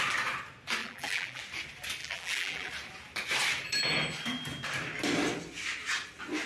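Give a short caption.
Irregular metallic knocks and clinks, with a brief high ring now and then, from work on stainless steel railing posts and tools.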